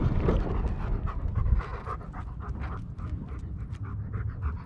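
German Shepherd panting rapidly close to the microphone, short breaths about three or four a second. A low rumble fades out in the first two seconds.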